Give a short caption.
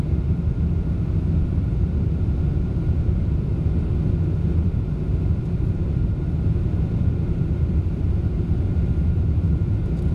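Boeing 747-400 cabin noise during the climb after takeoff: a steady low rumble of the four turbofan engines and the airflow over the fuselage, heard from a window seat over the wing, with a faint steady whine above it.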